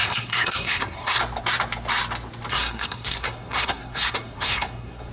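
Hand socket ratchet clicking in quick strokes, about four clicks a second, as a bolt is turned. A steady low hum runs underneath.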